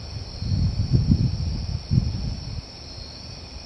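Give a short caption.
Dusk chorus of crickets and other insects, a steady high-pitched chirring at a couple of pitches. A few short low rumbles come through.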